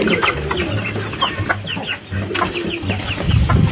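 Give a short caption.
A flock of domestic pigeons cooing and calling over one another, with many short high chirps throughout.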